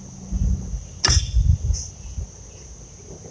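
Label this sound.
horseshoe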